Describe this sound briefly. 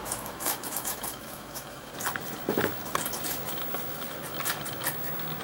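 Guinea pigs biting and chewing red bell pepper.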